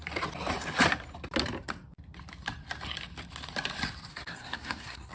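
Cardboard toy packaging being opened by hand and a small plastic doll's crib lifted out of its card insert: irregular clicks, taps and rustling of card and plastic.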